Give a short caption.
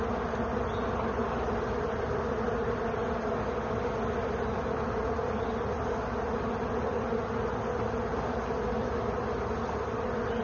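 Honeybees buzzing in a steady hum around an opened hive.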